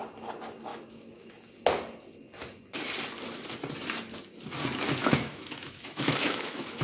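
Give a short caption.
Scissors snipping through a plastic courier mailer and the packing tape on a cardboard box, with irregular crinkling of plastic and rustling of cardboard as the package is opened.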